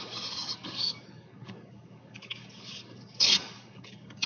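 Handling noise: hands rubbing and scraping against the tablet and the items on the table for about a second, then scattered light clicks and one louder short scrape about three and a half seconds in, over a low steady hum.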